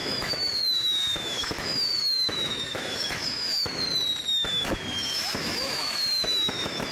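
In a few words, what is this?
fireworks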